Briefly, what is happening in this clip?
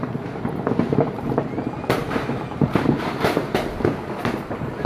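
Fireworks and firecrackers going off in a rapid, irregular run of bangs and pops.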